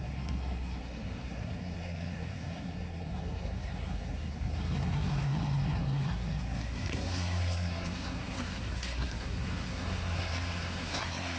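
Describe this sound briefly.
2007 Dodge Caravan's 3.3-litre V6 starting and catching.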